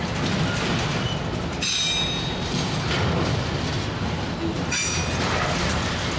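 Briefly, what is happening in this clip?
Autorack freight cars rolling past, their steel wheels rumbling on the rails with irregular clacks over rail joints and short metallic squeals.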